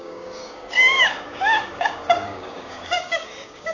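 High-pitched laughter: a shriek about a second in, then a run of short squealing giggles.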